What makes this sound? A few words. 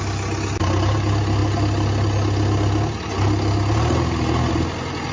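toy excavator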